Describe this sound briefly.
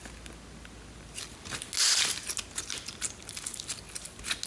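Clear jelly slime full of beads being squeezed out of a jar onto pink slime.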